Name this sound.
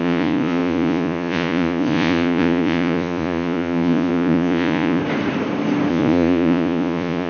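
hum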